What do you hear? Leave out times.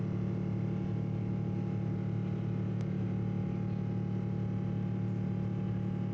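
Boeing 777 engines heard from inside the passenger cabin during the climb after takeoff.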